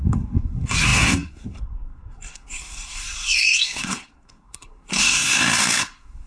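Cordless drill running in four short bursts of about half a second to a second and a half each, its pitch wavering during the longest run.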